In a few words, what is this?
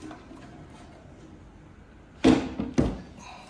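equipment case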